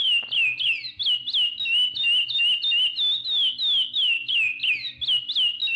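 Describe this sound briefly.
Songbird singing a fast, unbroken run of high whistled notes that rise and fall.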